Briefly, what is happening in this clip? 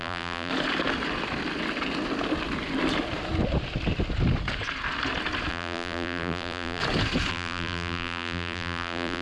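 Mountain bike rolling fast over a loose gravel track: the tyres crunch on the stones and the bike rattles, in a continuous noisy clatter full of small knocks, with low rumble on the microphone.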